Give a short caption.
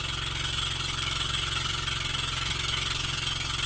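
Engine of a motorized bamboo-outrigger boat (bangka) running steadily under way, with a constant rush of water and wind.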